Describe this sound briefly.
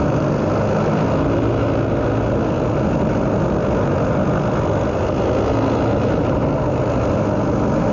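Caged dirt kart's small single-cylinder engine running hard at racing speed, heard from on board.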